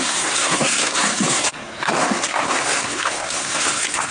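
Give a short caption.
Shallow river water splashing and sloshing as a person wades through it with a stick.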